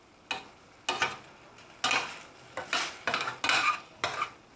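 Spoon stirring and scraping pork and vegetables around a stainless steel frying pan: a run of short, irregular scrapes starting about half a second in.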